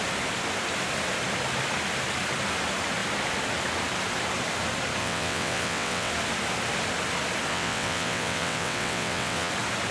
E 53rd St, New York, NY, USA - Artificial Waterfall at 601 Lex Ave
Sounds from the artificial waterfall at 601 Lex Ave recorded at street level, with sounds of traffic bleeding into the sounds of the water.
This waterfall is relatively new and substitutes the original and much bigger artificial waterfall/fountain designed by Hideo Sasaki in the 1970s. The original goal of this waterfall feature was to "mask much of the street noise and add to the feeling that the passerby is free from the congestion of the street (1977)."